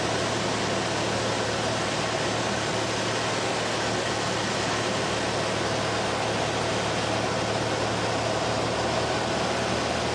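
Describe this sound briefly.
Light single-engine airplane's piston engine and propeller droning steadily in cruise, heard from inside the cockpit with a constant rush of air noise.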